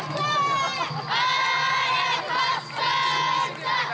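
A group of children shouting a chant together while they dance, a string of high-pitched held calls, each lasting roughly half a second to a second, with short breaks between them. A steady low hum runs underneath.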